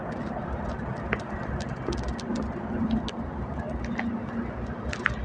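Traffic noise heard from inside a slow-moving vehicle: a steady low engine and road rumble, with scattered light clicks.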